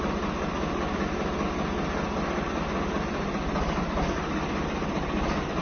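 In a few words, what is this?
tractor engine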